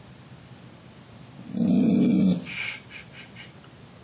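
A dog's low growl, lasting under a second about halfway through, followed by a short breathy puff.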